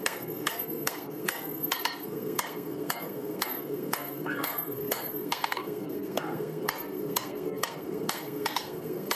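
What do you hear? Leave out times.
Hand hammer striking a glowing San Mai Damascus billet on a steel anvil, a steady run of sharp blows.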